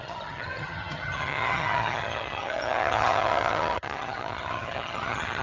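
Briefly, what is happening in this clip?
Live basketball game on a hardwood court in a large hall: sneakers squeaking in short sharp chirps, the ball bouncing as it is dribbled, and a steady hubbub of crowd voices.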